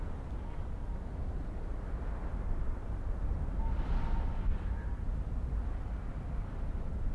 Abbotsbury, Dorset, UK - windy day outside St Catherine Chapel